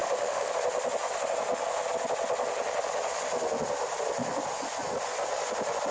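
Several motorcycle engines revving hard together, pouring out exhaust smoke: a loud, continuous, rasping din whose pitch keeps rising and falling.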